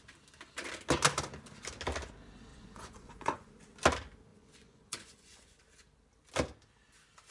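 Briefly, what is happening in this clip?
Handling noise at a workbench: a small plastic tub and the items in it picked up and knocked about.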